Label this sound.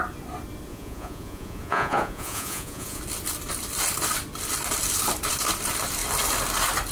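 plastic wrap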